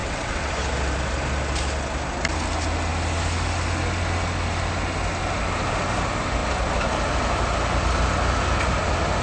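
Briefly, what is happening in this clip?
Heavy diesel trucks running with a steady low engine hum.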